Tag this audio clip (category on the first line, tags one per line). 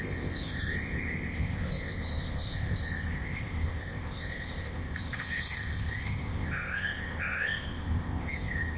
Soundscapes > Nature
data-to-sound
alice-holt-forest
modified-soundscape
Dendrophone
sound-installation
raspberry-pi
field-recording
weather-data
artistic-intervention
natural-soundscape
nature
phenological-recording
soundscape